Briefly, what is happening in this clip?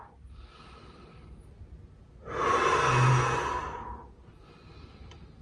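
A person breathing deeply and audibly.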